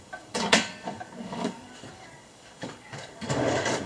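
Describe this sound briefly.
A metal cooking utensil clinking and scraping against a skillet and a glass bowl while cooked chicken breast is moved between them.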